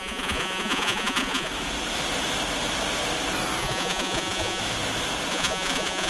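Gas torch flame burning with a steady, even rushing hiss, heating a tool-steel cutter to hardening temperature.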